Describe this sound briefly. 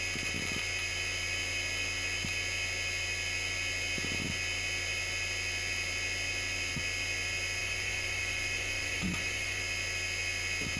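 Fujitsu M2903SGM 2.1 GB SCSI hard drive, seven platters and thirteen heads, spinning with a steady high whine while its heads seek.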